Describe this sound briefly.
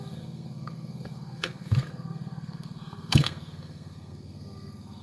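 Five sharp knocks and clicks from handling.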